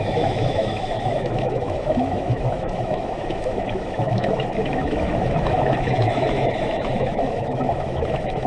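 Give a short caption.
Underwater rushing and bubbling heard through a GoPro's waterproof housing.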